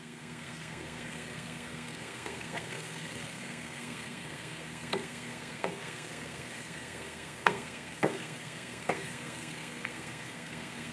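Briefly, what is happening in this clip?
Summer squash adobo sizzling and simmering in a frying pan.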